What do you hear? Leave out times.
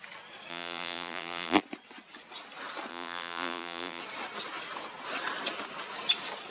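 Dry leaf litter rustling and crackling as long-tailed macaques shift about on the forest floor.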